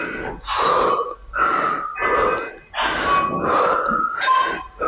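A woman breathing hard from exertion: quick, forceful breaths in a steady rhythm, a little over one a second.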